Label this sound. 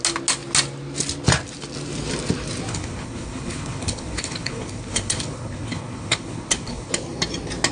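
hammer tapping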